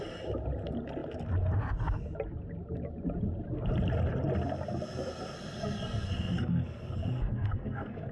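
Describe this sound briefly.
Scuba breathing heard underwater through a regulator.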